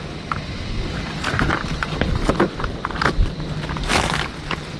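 Footsteps in flip-flops crunching over dry leaf litter, twigs and stones: irregular crackling steps, with a longer rustle about four seconds in.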